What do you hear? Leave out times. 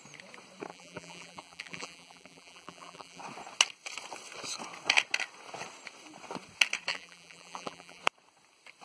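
Hikers' footsteps on a dry, stony dirt trail: irregular crunches and sharp clicks of boots and loose rocks, with faint indistinct voices behind.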